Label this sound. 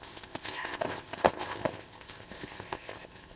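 fishing rod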